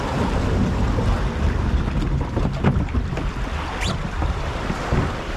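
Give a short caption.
Sea swell washing and surging around shoreline rocks, with wind buffeting the microphone.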